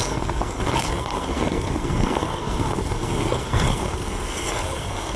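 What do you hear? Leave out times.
Skate wheels rolling fast over paving stones: a steady rumble with scattered sharp clicks and knocks.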